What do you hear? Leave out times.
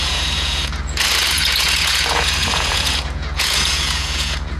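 Ryobi cordless power tool on a socket extension, spinning loosened bolts out of a Toyota C52 transaxle case.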